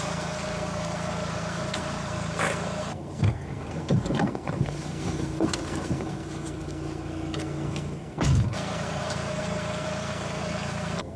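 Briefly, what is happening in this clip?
Car engine idling steadily.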